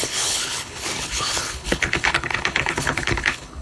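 Fingers pressing the keys of a new computer keyboard through its foam packing sheet: a soft rustle of the foam, then a quick run of clicking keys about two seconds in, stopping briefly just before the end.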